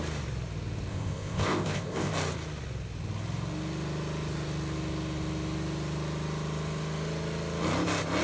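Chevy 355 cubic-inch small-block V8 with a performance cam, running on an engine stand through open exhaust tubes, blipped up and down in short revs, held steady at a raised speed for a few seconds, then revved in quick blips again near the end.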